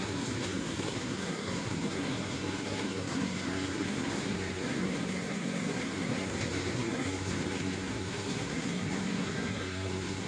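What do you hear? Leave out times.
Kubota DC-70 Plus combine harvester's diesel engine running steadily under load, with the clatter of its cutting and threshing works, as it harvests rice in a flooded paddy.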